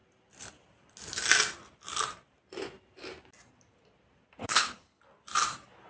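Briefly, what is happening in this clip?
A crinkly plastic snack packet is rustled and torn open in two long stretches.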